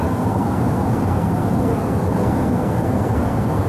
I didn't know that the two churches across the street do not chime their bells at midnight.
No I do, after recording during the most silent Friday night I have ever witnessed in my neighbourhood (it's been 12 years).
On a Sony PCM D-100